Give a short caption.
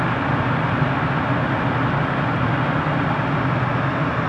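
Steady, unchanging hum of an idling car engine.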